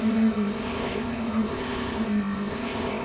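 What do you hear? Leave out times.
High-speed pantograph test rig running.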